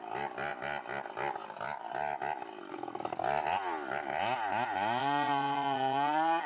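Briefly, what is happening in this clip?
Stihl MS381 two-stroke chainsaw cutting through a log at full throttle, its engine pitch dipping under load and revving back up again and again.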